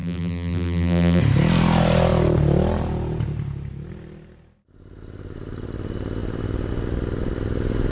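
A short intro sting: a hissing sweep with an engine-like pitch that rises and falls, fading out about two-thirds of the way through. Then a motorcycle engine running steadily as the bike rides along, growing louder toward the end.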